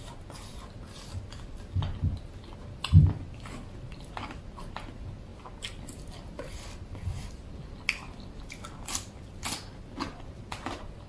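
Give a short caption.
Close-miked chewing of a Thai spicy mixed salad with pork sausage, shrimp and noodles, with many small sharp mouth clicks.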